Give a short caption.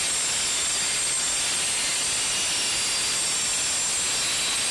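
Handheld angle grinder running steadily at full speed, its disc grinding rust and old paint off the iron slats of a fire escape: a loud, unbroken grinding with a high motor whine over it.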